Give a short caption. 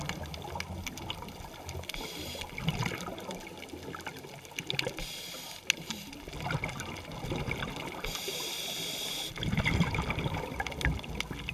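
Scuba diver breathing through a regulator, heard underwater.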